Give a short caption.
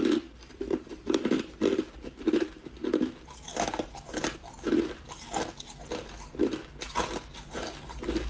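A person biting and chewing chunks of hard ice.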